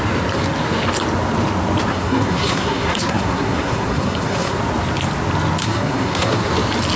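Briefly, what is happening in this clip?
Close-miked mouth sounds of a person eating and drinking: chewing with scattered small wet clicks and smacks over a steady low background hum.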